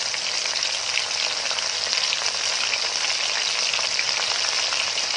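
Semolina-coated prawns deep-frying in hot oil in a wok: a steady sizzle with many small crackles.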